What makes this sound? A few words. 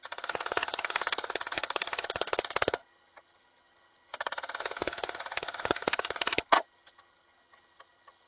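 power tool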